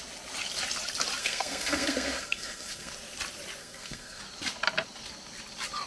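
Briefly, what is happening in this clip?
Plantain slices frying in oil in a metal pan, a steady sizzle with scattered clinks and knocks of a spoon against the pan.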